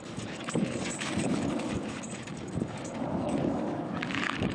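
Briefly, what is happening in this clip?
A Welsh corgi and a Pomeranian terrier running and scuffling together on a sandy concrete patio: a quick, irregular patter and scrabble of paws.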